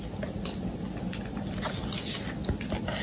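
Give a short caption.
Plastic piping bag crinkling, with scattered soft clicks and squishes as it is filled with whipped soap frosting.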